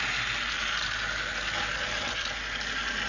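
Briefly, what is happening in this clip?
Two battery-powered toy cars running around a plastic racing track.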